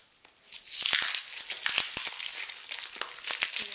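Foil wrapper of a trading-card pack being torn open and crinkled: a few light clicks at first, then continuous crackling and tearing from about a second in.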